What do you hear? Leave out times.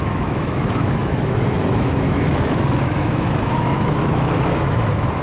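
Motorcycle engine running steadily while riding in dense city traffic, with the steady noise of road and surrounding vehicles.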